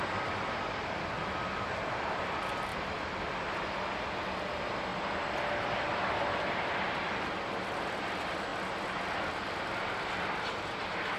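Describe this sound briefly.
Airbus A330-300 jet airliner landing and rolling out on the runway.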